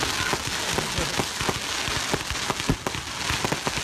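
Fireworks bursting and crackling: irregular sharp cracks, about three or four a second, over a steady fizzing crackle, with one deeper, louder bang about three seconds in.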